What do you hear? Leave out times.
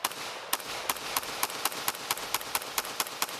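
Q Honey Badger pistol in .300 Blackout, fitted with a Cherry Bomb muzzle device, firing a rapid string of about twenty shots. Two spaced shots come first.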